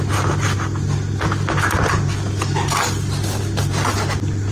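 Warm sponge cake being broken apart by hand and the pieces dropped into acrylic cups: scattered soft crackles and light taps, a few louder ones about a second and a half to two seconds in and again around three seconds, over a steady low hum.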